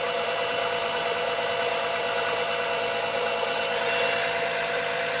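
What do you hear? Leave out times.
Small oil-extraction suction pump running with a steady motor hum and hiss, straining to pull oil out of the engine: not enough vacuum for the thick oil, so hardly any comes out.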